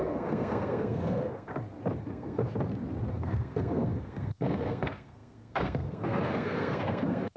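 Skateboard wheels rolling on wooden ramps. The sound drops away for about a second midway, then resumes.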